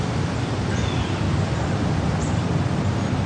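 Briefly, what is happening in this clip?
Woodland ambience.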